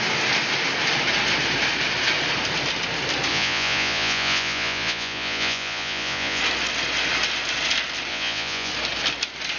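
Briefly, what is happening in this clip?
ZSF30 concrete reclaimer running, with a steady, loud rushing and rattling as it washes waste concrete and separates it into sand and gravel.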